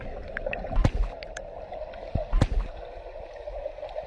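Muffled gurgling of air bubbles and water, picked up by a camera held underwater in a swimming pool as a swimmer breathes out. There are a few dull thumps about a second in and again about two and a half seconds in.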